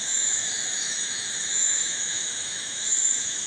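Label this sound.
flying squirrel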